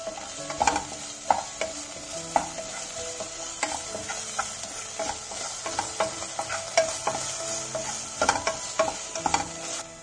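Chopped vegetables frying and sizzling in a pot. A wooden spatula stirs them, knocking and scraping against the pot many times at irregular intervals.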